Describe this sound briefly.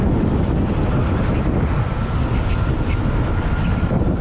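Rental go-kart heard onboard, with a steady rumble and wind noise on the camera microphone. A faint motor whine rises and falls with speed, and the tyres squeal briefly again and again through the corners.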